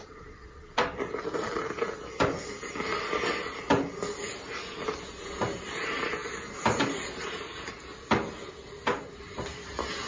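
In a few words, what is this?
garment steamer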